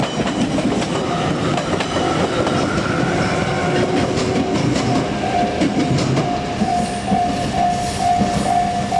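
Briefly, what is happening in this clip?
Japanese level crossing alarm bell ringing steadily in a fast pulsing tone while a JR Kyushu 817 series electric train passes close by, its wheels clattering over the rail joints.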